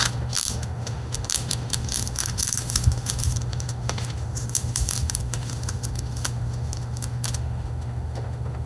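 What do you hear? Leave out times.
A squirrel cracking open shells and chewing its food close to the microphone.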